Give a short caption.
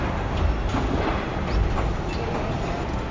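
Car assembly-line noise: steady machinery hiss with a faint high whine, scattered metallic clicks and clanks, and a few low thumps.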